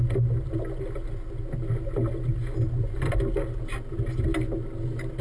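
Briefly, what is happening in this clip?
A motorboat's engine running at low speed with a steady low hum, over which come many short, sharp knocks.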